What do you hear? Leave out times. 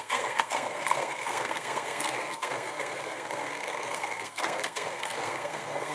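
Hand-held immersion blender running in a glass jar, chopping whole cashews into a thick chickpea and roasted-pepper purée: a steady motor hum with irregular clicks.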